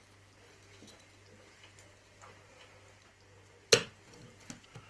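A single sharp plastic click about four seconds in as the cap is pressed onto a small bottle of nail polish remover, with a fly line trapped in the bottle's neck. Around it, faint ticks of fingers handling the bottle and line.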